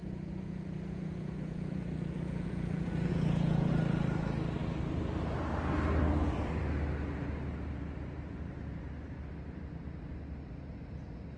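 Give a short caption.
Road traffic: motor vehicles passing.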